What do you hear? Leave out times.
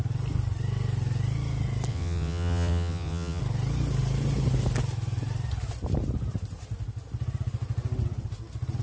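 Motorcycle engine running steadily while riding a rough dirt track.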